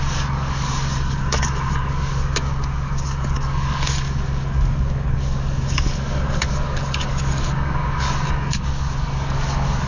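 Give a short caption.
Ford F-150 Tremor's 3.5-litre V6 EcoBoost idling, heard from inside the cab as a steady low hum. Scattered light clicks sit on top of it.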